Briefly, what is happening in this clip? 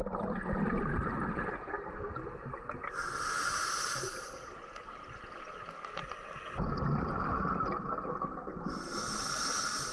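A scuba diver breathing through a regulator underwater.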